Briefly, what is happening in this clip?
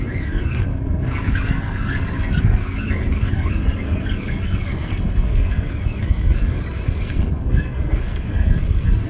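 A motor running steadily with a low rumble.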